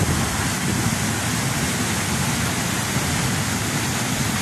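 Waterfall pouring down a rock face into a plunge pool: a steady, even rush of falling water.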